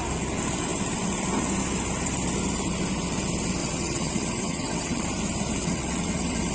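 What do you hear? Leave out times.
Iseki HC 80P tracked combine harvester's engine running steadily as the machine is manoeuvred.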